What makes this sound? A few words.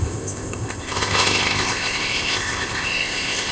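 stream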